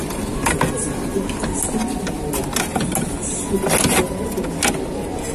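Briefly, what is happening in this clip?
Sheet-metal bracket of a PC chassis being handled and fitted against the steel frame: irregular light metallic clicks and taps, a few of them sharper, scattered throughout.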